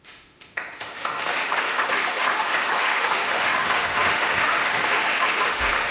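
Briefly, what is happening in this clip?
Audience applauding.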